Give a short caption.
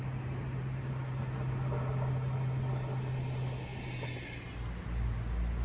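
VR double-deck passenger coaches rolling slowly past on steel rails.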